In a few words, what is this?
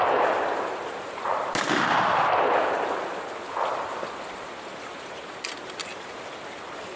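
pistol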